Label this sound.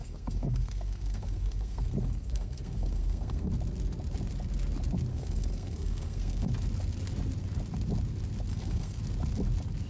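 windshield wiper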